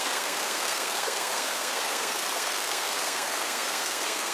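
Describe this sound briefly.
Steady rain falling on pavement: an even, unbroken hiss of many drops, with no changes in strength.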